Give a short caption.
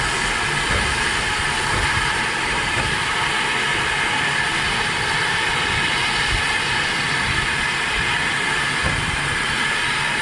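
Steam hissing steadily and loudly from LMS Jubilee Class 4-6-0 steam locomotive no. 45690 'Leander' as it stands with steam pouring out around its cylinders.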